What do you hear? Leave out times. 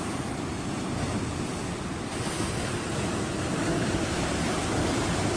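Sea surf washing against a rocky shore.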